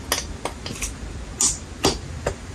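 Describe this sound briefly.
Slime being squeezed and kneaded by hand, giving scattered sticky clicks and small pops at an uneven pace.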